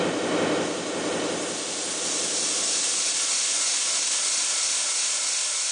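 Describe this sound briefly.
Outro of a dubstep track.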